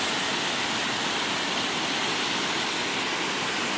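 Loud, steady rush of brown floodwater pouring and churning over a low dam.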